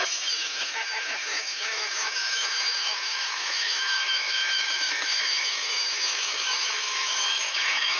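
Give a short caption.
Large sawmill circular saw blade ripping lengthwise through a thick wooden plank. It makes a steady, high-pitched cutting noise over a faint steady whine.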